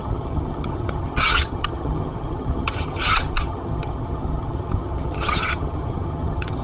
Sound effects > Objects / House appliances
GAMEVideo-Blue Snowball Microphone, MCU Nintendo, DS, Stylus, Slide In, Out of Console Nicholas Judy TDC
A Nintendo DS stylus sliding in and out of console.